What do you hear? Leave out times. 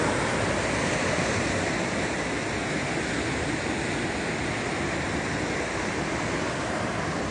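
Sea surf washing over a rocky shore: a steady rush of water noise without breaks.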